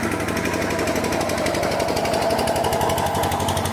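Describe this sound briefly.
An engine running steadily with a rapid, even knocking beat.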